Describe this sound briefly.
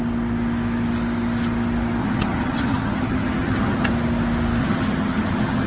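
Steady high-pitched chorus of crickets, with a steady low hum underneath and a few faint clicks.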